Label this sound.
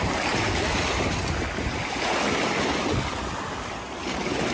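waves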